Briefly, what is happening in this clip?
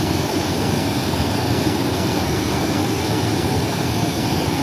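Kern River floodwater, swollen by storm runoff, rushing over a low concrete weir and churning into whitewater: a loud, steady rush of water.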